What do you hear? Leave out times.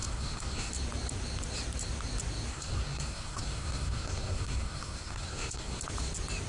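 Soft, irregular little clicks of a baby monkey's lips and mouth as it sucks on another monkey's fur in its sleep, as if nursing. Under them run a steady low hum and a faint, steady high-pitched trill.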